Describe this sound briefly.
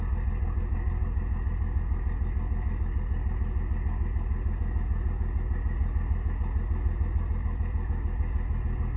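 Sterling Acterra crane truck's diesel engine running steadily at idle, a dense, even low pulsing, while its knuckle-boom crane is being worked.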